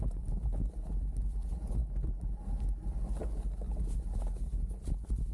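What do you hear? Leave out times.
Full-suspension mountain bike riding downhill over leaf-covered dirt trail: tyres rolling through dry leaves and dirt, with constant rattling knocks from the bike over bumps. Heavy low wind rumble on the camera's microphone runs under it.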